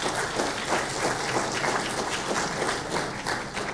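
Audience applauding, many hands clapping steadily and starting to die down near the end.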